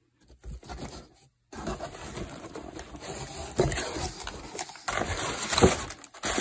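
Cardboard box and plastic packaging being handled: continuous rustling and crinkling as hands open the box and move wrapped parts, starting about one and a half seconds in, with a couple of louder knocks.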